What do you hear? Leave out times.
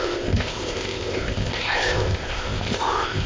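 Wind buffeting a handlebar-mounted camera's microphone while a mountain bike rolls fast down a dirt forest trail. The ride brings a steady rumble of tyres and a stream of short rattles and knocks as the bike goes over bumps.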